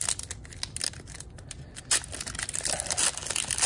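Plastic wrapper of a basketball trading card pack being torn open from the top and peeled down, a run of crinkling and tearing crackles that grows louder and busier about halfway through.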